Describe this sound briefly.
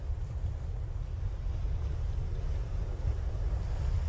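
Wind on the microphone, a loud low rumble, over the steady wash of sea surf.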